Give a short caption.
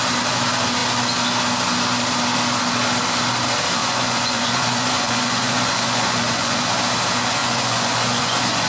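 Model train rolling slowly along the track: a steady whirring hiss with a low hum.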